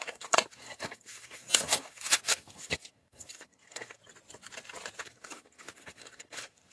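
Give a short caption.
Scissors snipping through magazine paper.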